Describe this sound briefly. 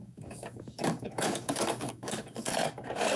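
Small plastic pieces clicking and clattering against the plastic rear hopper of a Bruder toy garbage truck as they are handled and dropped in, in irregular bursts with a few quiet pauses. A faint steady low hum runs underneath.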